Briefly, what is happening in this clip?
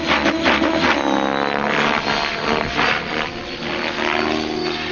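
Battery-electric radio-controlled helicopter flying aerobatics: the motor and rotor whine keeps rising and falling in pitch with the manoeuvres.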